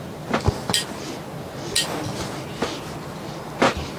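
A clothes iron knocking and clicking against the ironing board about five times, sharp separate knocks, while a sleeve hem is pressed.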